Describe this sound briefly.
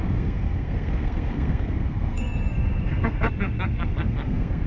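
Harley-Davidson Dyna Low Rider's V-twin engine running at cruising speed, heard under a heavy, steady rumble of wind on the microphone.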